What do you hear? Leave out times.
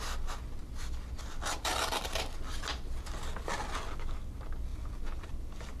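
Wood-carving knife blade pushed and drawn through the edge of a sheet of printer paper: intermittent faint scratching and paper rustling as the edge catches and tears at the paper rather than slicing cleanly, a sign that the edge is not yet sharp and needs work.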